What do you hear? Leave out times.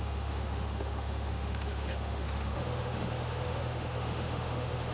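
Cessna 172's four-cylinder piston engine and propeller running steadily while taxiing, heard from inside the cabin.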